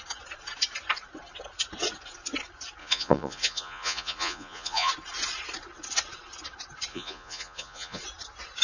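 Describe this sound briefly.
Close-up eating sounds: chewing with a full mouth and lip smacks, with wooden chopsticks clicking against a porcelain rice bowl, making a run of small irregular clicks.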